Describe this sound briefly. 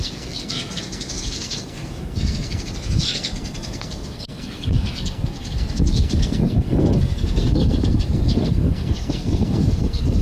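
Many small birds chirping in short, rapid calls throughout, over a steady low rumble.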